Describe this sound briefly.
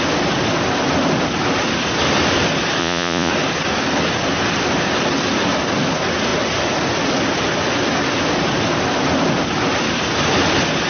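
Heavy rain falling in a steady, loud hiss, swelling briefly now and then.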